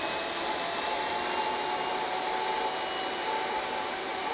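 RIDGID R45171 10-inch compact table saw with a 15-amp motor, its blade spinning freely with no wood in the cut. The soft start's rising whine levels off in the first second or two into a steady high whine at full speed.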